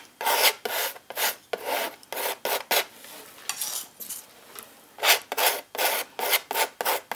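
Metal palette knife scraping and spreading paint across a stretched canvas in quick, repeated strokes, about three a second. The strokes go quieter for a couple of seconds around the middle, then come thick and fast again near the end.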